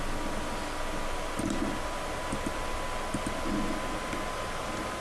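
A few faint computer mouse clicks over a low steady electrical tone and hiss.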